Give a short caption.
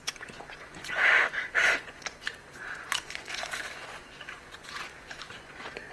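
Close-miked eating of fried aloo samosas.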